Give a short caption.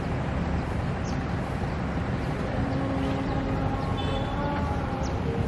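Steady road traffic and engine noise: an even low rumble with no single event standing out.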